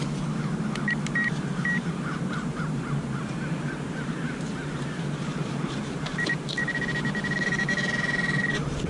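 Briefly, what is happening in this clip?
Soft scraping and knocks of a hand digger working a soil plug, under faint bird calls.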